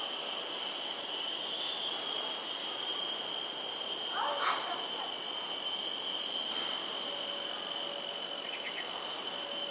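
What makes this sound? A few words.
insect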